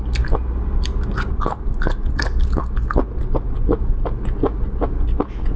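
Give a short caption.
Close-miked mukbang eating: biting and chewing a spicy chili-oil dish.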